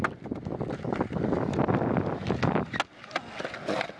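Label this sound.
skateboard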